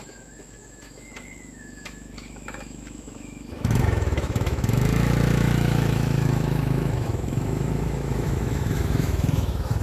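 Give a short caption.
Crickets trilling steadily.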